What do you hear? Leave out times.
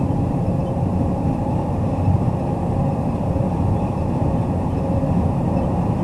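MAZ Zubr 32-tonne truck crane under way: a steady diesel engine drone with road noise.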